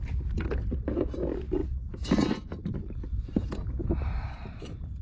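Knocks, clicks and rustling on a kayak as a freshly caught fluke is handled and laid on a measuring board. A louder scrape or slap comes about two seconds in.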